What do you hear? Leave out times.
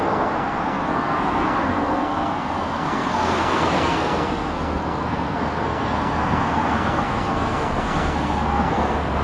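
Busy road traffic.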